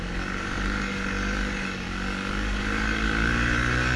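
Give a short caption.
Sport quad (ATV) engine heard from the rider's seat, revving hard on the ice, its pitch climbing with the throttle and dropping back again and again as the rider accelerates and backs off.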